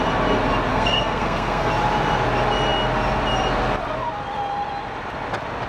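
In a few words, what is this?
tractor engine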